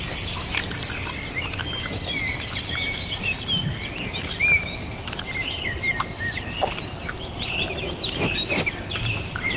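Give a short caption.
Squirrel calls: scattered high chirps.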